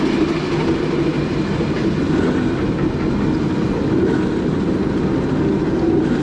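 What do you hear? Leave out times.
A suspended roller coaster train running on its steel track as it leaves the station and climbs the lift hill, heard from on board as a steady, continuous rolling noise.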